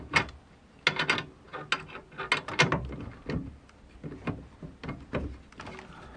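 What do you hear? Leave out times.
Ratchet wrench clicking as a nut is tightened on a small steel bracket.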